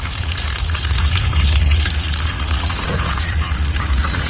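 Water running from an open garden hose with no nozzle, pouring and splashing steadily onto grass.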